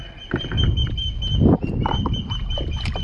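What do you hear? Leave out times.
Wind buffeting the microphone in a low rumble, with a thin steady high whine and a few sharp clicks and knocks from handling pliers and the fish at the kayak's side.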